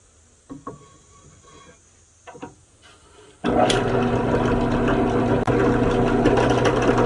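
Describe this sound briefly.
A few light knocks.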